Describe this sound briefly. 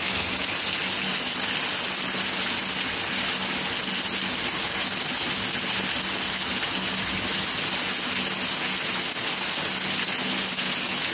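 Heavy rain pouring steadily onto concrete and splashing into puddles.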